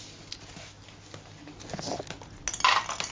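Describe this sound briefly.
Light clinks and knocks of dishes and cutlery.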